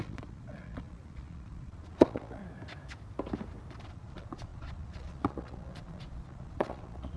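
Tennis ball being struck by rackets and bouncing on a hard court during a serve and rally: a sharp pock every one to two seconds, the loudest about two seconds in, over a steady low rumble.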